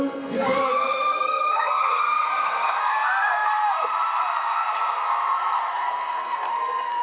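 Audience of fans cheering and screaming, many high-pitched voices holding long shrieks at once. It swells about half a second in and carries on until near the end.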